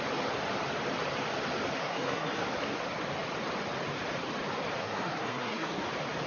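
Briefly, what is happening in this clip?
Steady rushing of a rocky forest stream and a small waterfall.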